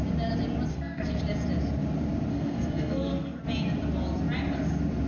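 A woman's voice talking to an audience, heard over a steady low rumble of room machinery.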